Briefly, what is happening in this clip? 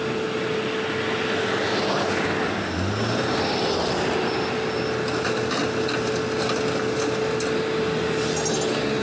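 Volvo EC210B crawler excavator's diesel engine running steadily under load, with a constant whine held throughout.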